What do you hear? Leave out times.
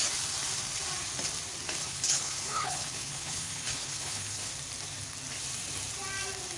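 Chopped onion and tomato frying in oil in a steel kadai, sizzling steadily while stirred and scraped with a steel spoon. The spoon clicks against the pan a few times.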